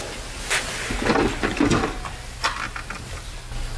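A few soft, scattered knocks and clicks of objects being handled, over low room noise.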